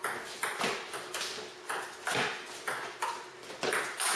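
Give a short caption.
Table tennis rally.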